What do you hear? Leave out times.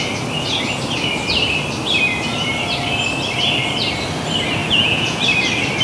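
A dense chorus of small birds chirping and chattering together, many short falling calls overlapping without a break, over a low steady background hiss.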